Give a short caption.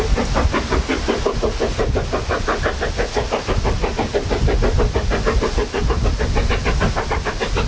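BR Standard Class 9F 2-10-0 steam locomotive No. 92214 working hard as it draws a passenger train away from a station. Its exhaust beats come in a rapid, even rhythm over a steady steam hiss.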